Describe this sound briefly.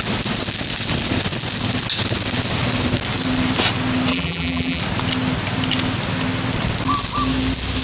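Wood fire crackling with sharp pops under a stone cooking slab, with frogs sizzling on the hot stone.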